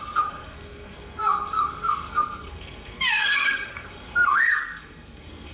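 Alexandrine parakeets calling: a few short chirps and a quick run of about five notes, then two louder, longer harsh calls in the second half, the last one arching up and down in pitch.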